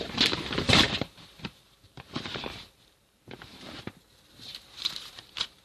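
Rustling and clatter of slime containers being packed back into a bag, loudest in the first second, then lighter rustles and a couple of sharp clicks near the end.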